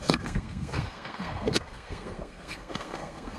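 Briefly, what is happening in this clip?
Wind rumbling on the microphone, with scattered sharp knocks and scrapes through it.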